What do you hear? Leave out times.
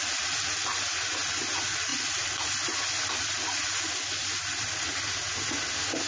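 Chopped tomatoes, green chillies and spices sizzling in hot oil in a frying pan while a metal spatula stirs and presses them.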